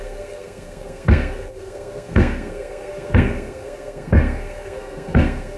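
Slow single drum beats, one about every second, each a deep thump with a short ringing decay, over a faint steady held note in a rock track.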